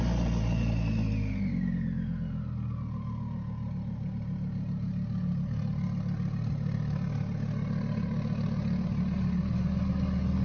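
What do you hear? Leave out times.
Twin-turbocharged Audi R8 engine idling after a cold start.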